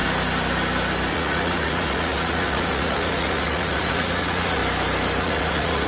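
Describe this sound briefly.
Honda petrol engine on a portable bandsaw sawmill running steadily under load while the band blade saws lengthwise through a log.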